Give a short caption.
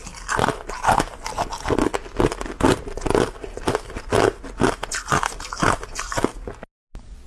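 Hard clear ice being bitten and chewed, a dense run of sharp cracks and crunches.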